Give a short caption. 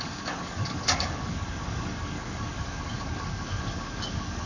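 An engine idling with a steady low rumble, with a few sharp knocks over it.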